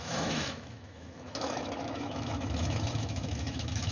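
Top Sportsman drag cars' V8 engines running loud: a short surge of revving at the start, then a sudden step up to a louder, steady engine sound from about one and a half seconds in.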